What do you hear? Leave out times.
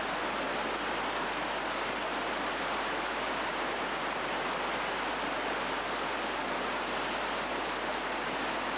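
Waterfall: water cascading down a rock face, a steady, unbroken rushing.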